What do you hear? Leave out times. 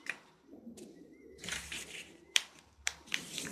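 A sheet of origami paper rustling and being creased by hand, with intermittent sliding rubs and a few sharp clicks as fingers press the folds flat.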